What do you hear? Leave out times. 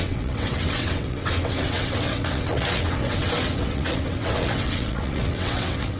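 Foil-faced foam insulation panel being pushed and pressed by hand into a steel garage door section: irregular rustling, scraping rubs across the foil and panel.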